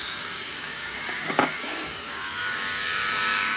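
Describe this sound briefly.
Electric hair clippers buzzing steadily as they are run over a short-cropped head, shaving through the hair.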